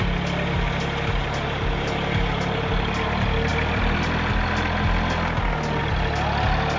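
Iseki TG-series compact tractor's diesel engine running steadily as the tractor moves slowly off.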